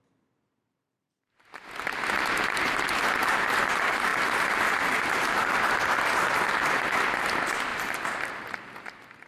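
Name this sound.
applause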